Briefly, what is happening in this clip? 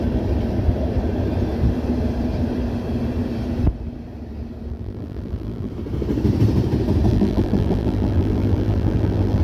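Tank cars of a freight train rolling past: a steady rumble with the clickety-clack of steel wheels over the rails.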